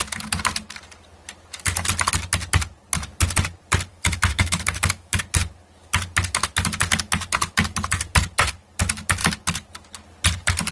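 Typing on a computer keyboard: rapid, irregular clatters of keystrokes in bursts, with short pauses between them.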